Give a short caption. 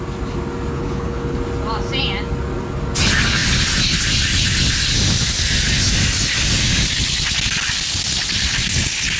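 Compressed-air blow gun hissing loudly and steadily as it blows blast dust off a freshly sandblasted AR lower receiver.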